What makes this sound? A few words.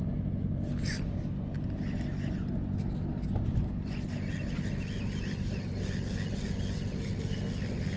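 vehicle engine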